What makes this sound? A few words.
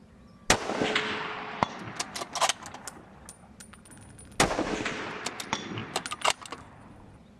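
rifle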